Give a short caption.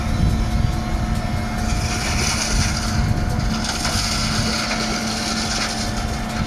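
Mechanical grape-vine pruning machine running with a steady engine drone and hum.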